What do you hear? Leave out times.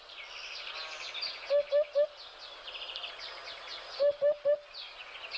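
Birdsong.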